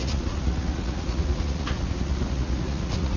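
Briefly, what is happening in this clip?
Faber-Castell Polychromos coloured pencil scratching across sketchbook paper in quick, short strokes, with a few brief louder swishes.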